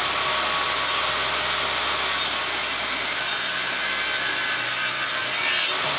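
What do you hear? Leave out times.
Benchtop table saw running and cutting through plywood with its blade tilted to 45 degrees.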